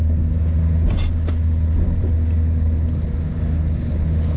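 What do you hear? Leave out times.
Small boat's outboard motor running under way.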